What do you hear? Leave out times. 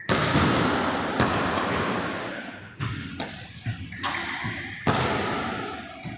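A basketball repeatedly bouncing and dribbling on a hardwood gym floor and striking the backboard and rim on shots. Each thud echoes and dies away slowly in the large, empty gym.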